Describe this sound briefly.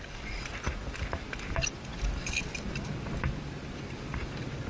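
Irregular metallic clicks and clinks.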